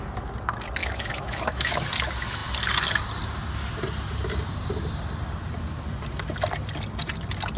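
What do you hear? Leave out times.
Liquid poured from a plastic measuring pitcher into a pot of beef stew, trickling and splashing.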